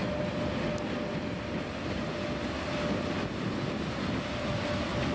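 Electric locomotive running past at close range: a steady rumble of wheels on rail, with a constant thin whine held over it.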